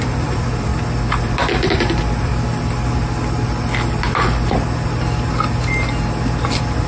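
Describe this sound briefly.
Pull-cord manual food chopper rattling as its cord is pulled again and again, spinning the blades through cooked pumpkin.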